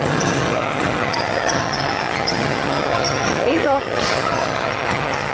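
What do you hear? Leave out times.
Basketballs bouncing on a hardwood gym floor, with a few sharp bounces standing out, over indistinct voices echoing around the gym hall.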